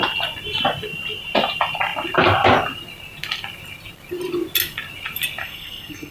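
Kitchen clatter of metal utensils and dishes: a series of knocks and clinks, the loudest pair about two and a half seconds in and a sharper single clink near the five-second mark.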